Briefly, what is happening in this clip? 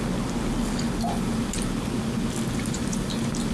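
A lime squeezed by hand over a dish of soy sauce: faint squishes and scattered small ticks and drips of juice, over a steady low hum.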